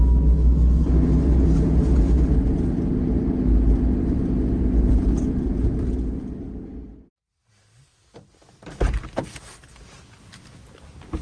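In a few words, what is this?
car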